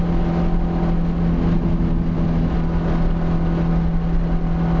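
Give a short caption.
2004 Nissan 350Z's 3.5-litre VQ35DE V6 with an HKS exhaust, heard from inside the cabin at full throttle on track.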